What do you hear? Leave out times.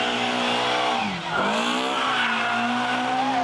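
BMW E30 M3 rally car's S14 four-cylinder engine run hard through a stage, its pitch climbing high and dropping sharply again and again with gear changes and lifts off the throttle.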